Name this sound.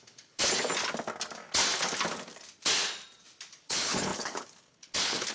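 BB pistol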